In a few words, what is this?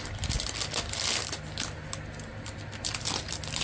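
plastic wrapper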